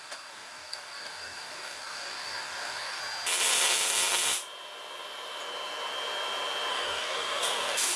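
MIG welder laying two short welds on steel, each a crackling hiss lasting about a second: one about three seconds in, the other near the end.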